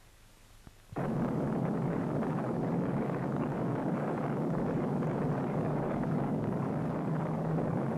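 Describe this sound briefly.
Film-soundtrack hydrogen bomb explosion.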